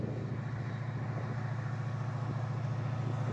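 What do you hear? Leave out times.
GM/EMD GT26CW-2 diesel-electric locomotive.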